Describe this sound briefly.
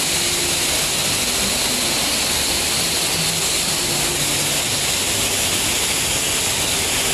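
Steady rushing of a large waterfall, an even unbroken roar of falling water, with faint voices of a crowd murmuring underneath.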